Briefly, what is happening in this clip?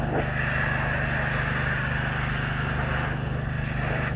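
Pressure washer running with a steady low engine drone, its high-pressure water jet hissing against a semi-truck's chassis, fuel tank and wheels, the hiss swelling and fading as the wand moves.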